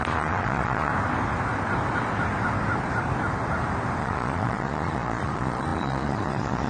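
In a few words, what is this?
outdoor ambience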